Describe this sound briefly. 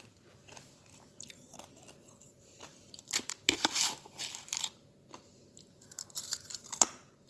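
Ice chips being bitten and chewed close to the microphone.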